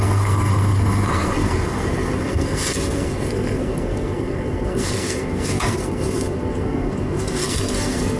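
Water simmering in a small enamel pot on the hob, a steady soft bubbling hiss, with a few dry, papery rustles as cut dried lotus leaf pieces are scooped by hand and dropped in.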